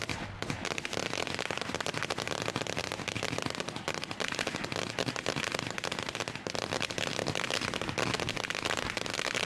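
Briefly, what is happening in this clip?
A hanging roll of 1.5-inch Tai Chi flash firecrackers going off.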